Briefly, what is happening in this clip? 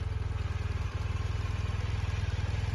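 BMW R 1200 GS Adventure's boxer twin engine idling steadily.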